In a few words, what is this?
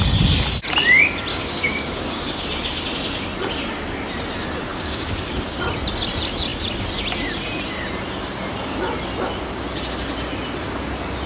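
birds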